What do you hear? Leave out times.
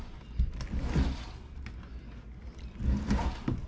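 Irregular knocks, clicks and scraping from hand work with tools and metal parts, over a low rumbling of handling noise.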